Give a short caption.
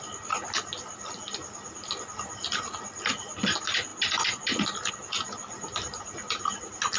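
Soft, irregular clicks and smacks of people eating by hand: chewing and lip smacks, with fingers mixing rice on plates.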